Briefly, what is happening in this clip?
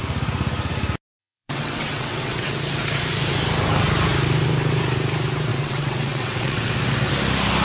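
A motor engine running steadily, a low hum.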